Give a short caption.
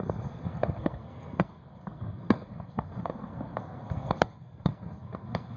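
Fireworks display.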